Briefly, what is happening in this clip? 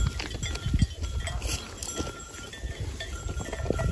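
Bells on a grazing flock of sheep clinking on and off, faint, with a low rumble underneath.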